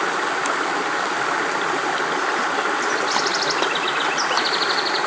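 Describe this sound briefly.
Steady rush of flowing water.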